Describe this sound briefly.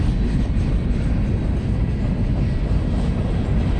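A long freight train of loaded gondola cars rolling past, a steady heavy rumble of steel wheels on the rails with faint clicks, mixed with wind buffeting the microphone.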